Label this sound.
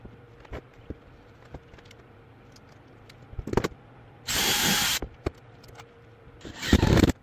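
cordless drill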